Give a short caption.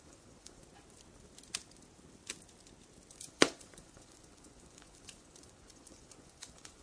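Fire crackling in a fireplace: a soft, steady rushing hiss under scattered sharp pops and snaps.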